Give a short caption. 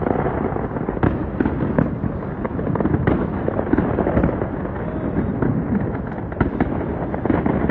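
Fireworks display going off: a continuous rumble and crackle of shells bursting, with many sharp bangs scattered through it.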